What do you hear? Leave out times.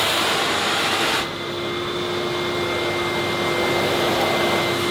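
Miele cylinder vacuum cleaner (1995, about 1,100–1,200 W) running at full power on carpet with a loud rushing noise.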